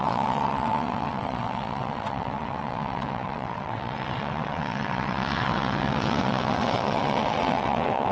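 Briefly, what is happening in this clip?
Highway traffic: semi-trucks passing on a multi-lane road, a continuous roar of tyres and diesel engines. It eases a little.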